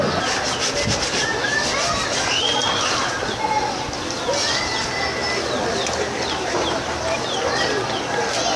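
Outdoor neighbourhood ambience: scattered short bird chirps, faint distant voices and a few small clicks.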